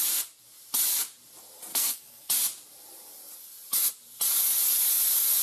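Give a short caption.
A 7-inch electric polisher/sander with an abrasive disc grinding down the MIG welds on a sheet-metal patch panel seam, its motor whine wavering with the load.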